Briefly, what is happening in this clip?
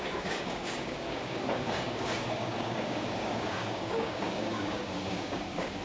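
Electric commuter train running, heard from inside the carriage: a steady rumble of wheels on rail with irregular clacks and knocks as the wheels cross rail joints and points.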